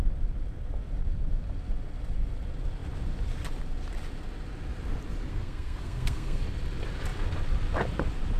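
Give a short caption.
Wind buffeting the microphone in a loud, gusting rumble.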